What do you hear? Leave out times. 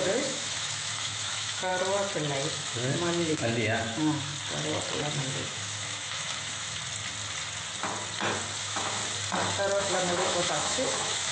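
Small onions and green chillies sizzling in hot oil in a nonstick kadai, stirred with a steel perforated spoon that clicks and scrapes against the pan now and then.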